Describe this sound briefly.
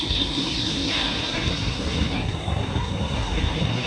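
Steady din of factory machinery and an assembly line running.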